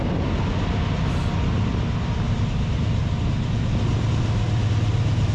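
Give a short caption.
Norfolk Southern diesel freight locomotives chugging under the bridge.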